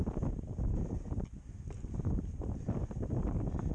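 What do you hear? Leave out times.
Mountain bike riding over sandstone slickrock: wind rushing over the camera microphone with the rumble of tyres on rock and the bike's rattles and knocks.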